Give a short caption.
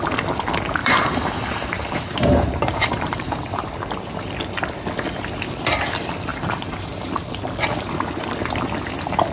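Chicken curry boiling in a karahi over high heat, a steady bubbling.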